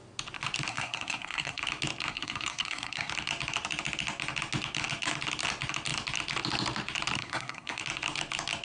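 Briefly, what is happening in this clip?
Mountain Everest Max mechanical keyboard with Cherry MX Red linear switches being typed on in fast runs.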